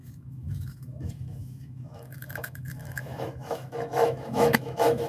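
Irregular rubbing and scratching close to the microphone, starting about one and a half seconds in and growing louder toward the end.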